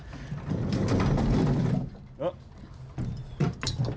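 Manual pallet jack rolling a loaded pallet across a box truck's floor: a loud rumble starting about a second in that lasts a little over a second, then a few sharp knocks near the end.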